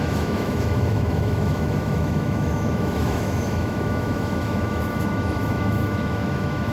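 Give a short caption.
Rhaetian Railway train running steadily along the track: a constant rolling rumble with a faint steady high whine running through it.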